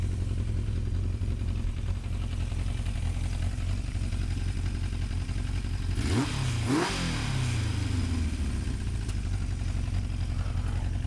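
1981 Yamaha XJ750's inline-four engine idling steadily, with two quick blips of the throttle a little past halfway.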